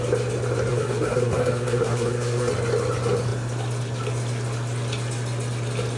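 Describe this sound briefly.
Bathroom sink tap running while a person splashes water onto their face to rinse off cleanser, over a steady low hum.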